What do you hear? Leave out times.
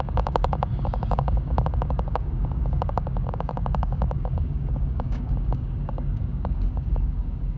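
Car road and engine rumble heard from inside the cabin while driving.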